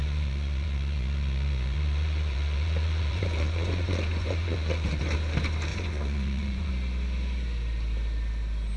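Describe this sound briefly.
Jeep Cherokee XJ engine running at low revs as it crawls over a rock ledge.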